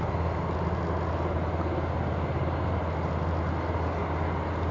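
Helicopter warming up its engines on the ground, a steady low drone.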